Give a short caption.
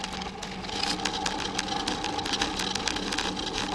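Bicycle rolling over a gravel road: a continuous crunching rattle from the tyres and the shaking bike.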